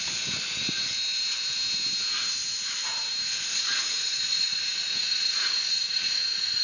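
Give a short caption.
Union Pacific 844, a 4-8-4 steam locomotive, hissing steam steadily as it rolls slowly, with a steady high tone over the hiss and scattered light clicks.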